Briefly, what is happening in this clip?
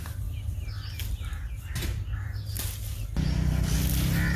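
Chilli plant leaves and stems rustling and snapping as chillies are picked by hand, with birds calling.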